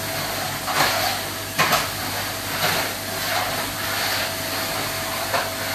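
Steady hum and hiss of a reef aquarium's running pumps and water flow, with a few soft knocks.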